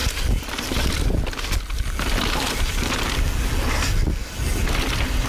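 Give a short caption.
Mountain bike descending a dirt trail at speed: a heavy rumble of wind on the microphone, with the irregular clatter and rattle of tyres and bike over rough ground.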